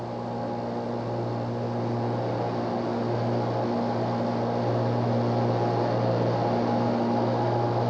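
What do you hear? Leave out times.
Kaplan turbine running: a steady low machine hum with a few steady tones above it and a hiss on top.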